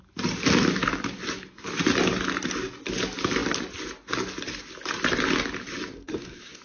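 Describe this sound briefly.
Hands playing with slime: a dried, crusty slime crackling and tearing as it is broken open.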